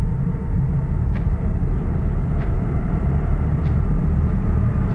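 A steady low rumble, with faint footsteps of hard shoes on a smooth floor about once every second and a quarter.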